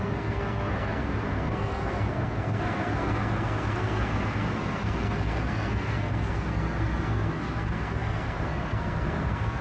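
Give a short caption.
Steady low hum over constant background noise, with no distinct events.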